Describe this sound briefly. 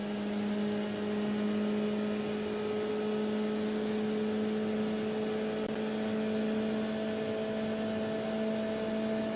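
Corvette C8.R race car's 5.5-litre flat-plane-crank V8, heard from inside the cockpit, pulling hard through several upshifts, each a small step in pitch.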